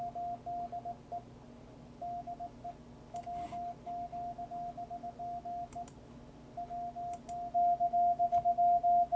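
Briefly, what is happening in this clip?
A Morse code (CW) station received on the 20 metre amateur band: a single steady beep tone keyed on and off in dots and dashes.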